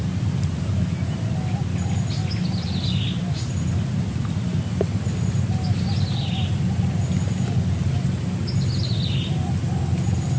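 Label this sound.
bird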